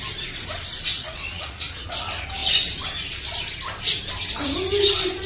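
Caged Himalayan goldfinch calling in short, high chirps and twitters, scattered irregularly, with a few light clicks among them.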